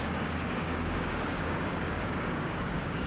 Windy but not stormy.
Tech Note : Ambeo Smart Headset binaural → iPhone, listen with headphones.